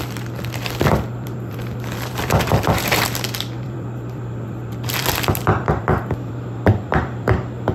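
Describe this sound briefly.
A Precor treadmill running with a steady hum and even ticking.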